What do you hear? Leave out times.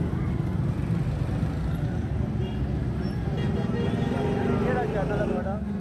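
Street traffic running steadily, with vehicle horns tooting now and then and people's voices in the street.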